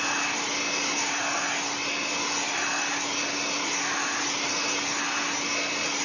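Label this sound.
hair dryer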